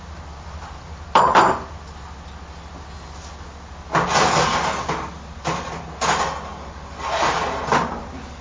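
Cookware being handled at a kitchen stove: two sharp knocks about one and a half seconds in, then a few seconds of scraping and clattering of pans, over a steady low hum.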